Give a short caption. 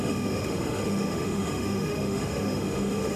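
Cabin noise inside a Bombardier CRJ-900 airliner in flight: the steady drone of its rear-mounted GE CF34 turbofan engines and rushing airflow, with a low hum and several thin, steady whining tones over it.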